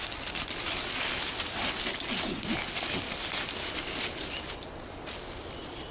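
Dense rustling and crackling in dry leaves and undergrowth as a small terrier scrabbles about and tugs at its find at the end of a drag track.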